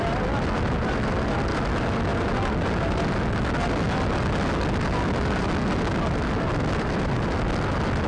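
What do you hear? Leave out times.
Car engine pulling hard at track speed, heard on board through a small keychain camera's microphone, with road and wind noise and a steady engine note for most of the time.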